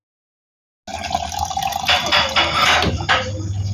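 Water running and splashing, as from a tap into a sink, starting suddenly about a second in, with a low steady hum that grows louder near the end.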